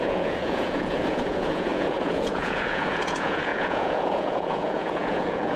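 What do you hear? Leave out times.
Mountain bike rolling over a rough trail: a steady rushing noise with scattered sharp clicks and rattles.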